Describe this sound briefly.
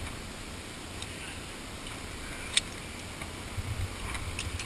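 A few faint, sharp clicks and taps from climbing hardware and hands on the rock, over a low steady rumble.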